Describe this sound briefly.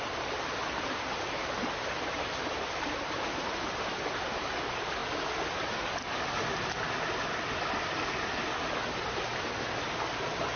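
A creek running over stones, a steady rush of water.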